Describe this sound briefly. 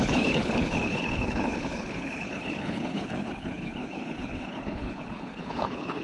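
Tamiya Blackfoot RC monster truck running on gravel.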